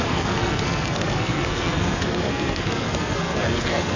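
Steady rain falling, with scattered drops striking umbrellas held close overhead.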